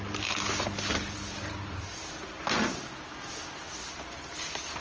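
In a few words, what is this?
object handling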